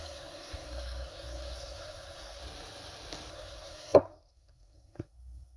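Steady hiss of a hot steel blade sizzling as it melts down into a pink bar. The hiss stops abruptly with a sharp knock about four seconds in, followed by a fainter tap a second later.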